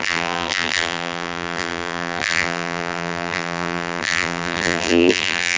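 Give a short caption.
Matchbox handled and matches struck: scattered sharp clicks.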